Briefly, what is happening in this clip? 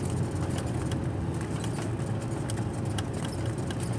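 Cabin noise of an Airbus A330-300 on its landing roll: a steady rumble of engines, airflow and wheels on the runway.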